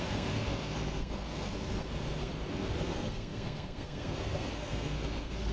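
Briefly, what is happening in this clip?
Boeing 777-200's twin turbofan jet engines at taxi power as the airliner taxis: a steady jet rumble.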